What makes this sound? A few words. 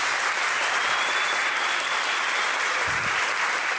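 audience applause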